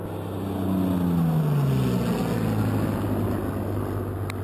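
A Spitfire and an F-16 flying past together in formation: a pitched piston-engine drone from the Spitfire drops in pitch as the pair passes, over the broad, steady noise of the F-16's jet engine. The sound swells to its loudest about one and a half seconds in.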